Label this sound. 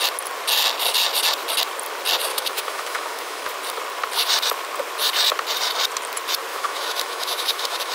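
dip pen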